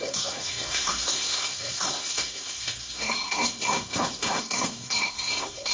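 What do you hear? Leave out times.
Food sizzling as it fries in a pan, while a metal spatula stirs and scrapes against the pan with many quick clinks.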